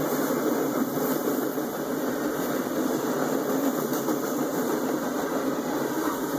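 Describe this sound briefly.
Freight train cars rolling past close by: steady noise of steel wheels running on the rails.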